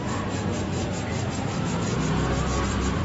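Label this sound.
paintbrush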